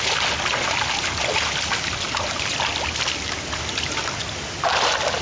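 Pool water churning in a steady rush, with scattered small splashes and a louder splash about four and a half seconds in.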